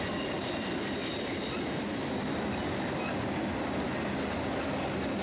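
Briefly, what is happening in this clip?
BNSF intermodal train's cars, double-stack containers and trailers on flatcars, rolling past on curved track: a loud, steady rumble of wheels on rail.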